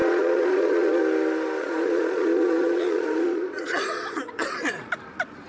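Train whistle blowing a loud, steady chord of several tones, stopping about three seconds in, followed by a few clicks and knocks.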